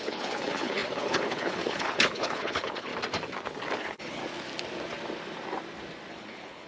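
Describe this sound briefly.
Jeep Wrangler Rubicon driving a sandy dirt trail, its engine and tyres heard under wind rushing over the microphone.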